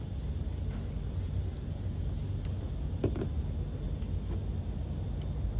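Light metallic clicks of a spanner and fittings being worked at a hydraulic pump's hose connection, the sharpest about three seconds in, over a steady low hum.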